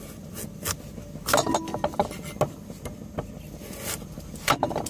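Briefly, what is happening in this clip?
Cleaver chopping potatoes on a wooden chopping board: a run of irregular knocks.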